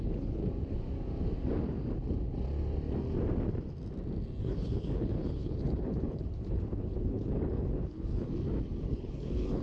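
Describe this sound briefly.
Quad bike (ATV) engine being ridden, its sound rough and uneven.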